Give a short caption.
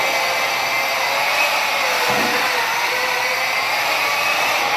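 Battery-powered electric chainsaws running and cutting into blocks of ice, a steady loud motor whine whose pitch wanders up and down as the blades bite and ease off.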